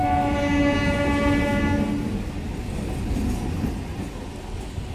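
MEMU electric train's horn sounding one steady blast about two seconds long, over the continuous low rumble of the train.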